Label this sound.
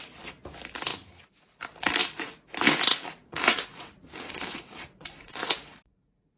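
slime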